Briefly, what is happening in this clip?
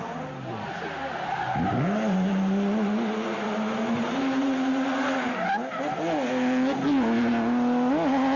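Car engines revving hard up and down with tyre squeal and skidding as cars drift on a concrete floor.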